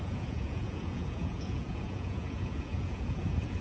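A low, steady rumble, then a train horn's multi-tone chord starts just at the end, signalling a train approaching the crossing.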